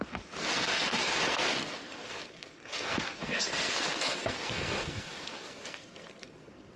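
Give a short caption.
A single gunshot from a deer hunter's gun.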